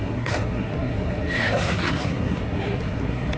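Steady outdoor background noise, with a short burst of a person's voice right at the start, a faint click just under half a second in, and another brief burst of voice about one and a half seconds in.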